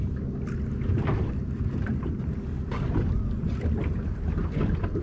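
A small fishing boat's engine running with a steady low drone, with short hissy gusts of wind on the microphone over it.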